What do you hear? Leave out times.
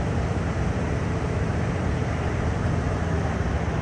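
Several pickup trucks idling together, a steady low engine hum under a constant wash of noise.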